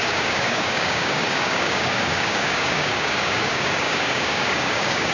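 Steady, even rushing of heavy rain and water over a flooded street, with no let-up.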